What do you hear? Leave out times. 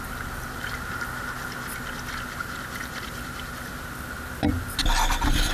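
Water splashing and sloshing as a blue plastic gold pan is worked in a tub of water, washing light sand off the concentrates.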